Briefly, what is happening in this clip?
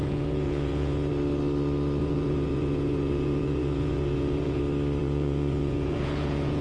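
Amigo Rocky 125 CT70-clone mini bike's 125 cc single-cylinder engine running steadily through an aftermarket pit-bike exhaust, its pitch drifting slightly up and down.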